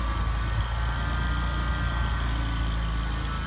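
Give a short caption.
Toro Z-Master Commercial zero-turn riding mower running steadily as it is driven across the lawn: a constant low engine hum with a higher whine that wavers a little in pitch.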